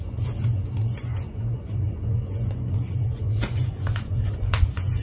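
Concertina-folded sheet of printing paper being handled and folded back on itself: soft rustling of the pleats, with a few short, sharp crinkles near the end.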